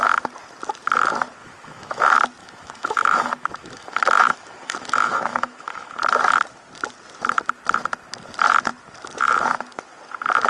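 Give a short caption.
Steady sea kayak paddling with a double-bladed paddle.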